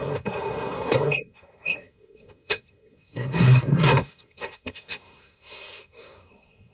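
CNY portable computerised embroidery machine: the embroidery unit's motors hum steadily as the carriage moves, with a short break partway, then two short high beeps from the machine, a click, and a second, shorter motor run about three and a half seconds in, followed by a few light clicks.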